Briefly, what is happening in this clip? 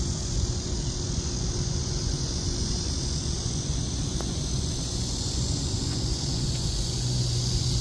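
Insects buzzing and chirring among grass and shrubs.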